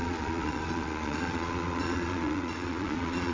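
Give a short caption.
Southern Pacific 3100, a GE U25B diesel locomotive, sounds its multi-note air horn in the grade-crossing pattern: long, long, short, long.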